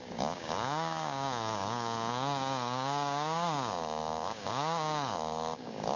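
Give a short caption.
Small petrol chainsaw revved up and down over and over.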